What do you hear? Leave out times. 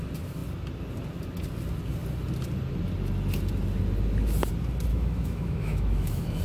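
Engine and road noise inside a car's cabin while driving in traffic: a steady low rumble that swells and eases as the car speeds up and slows.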